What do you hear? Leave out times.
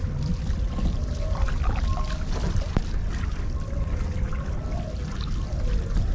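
Wind rumbling on the microphone over water trickling and splashing around a hydrofoil board gliding over the sea.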